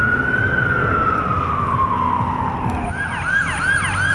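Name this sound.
fire truck siren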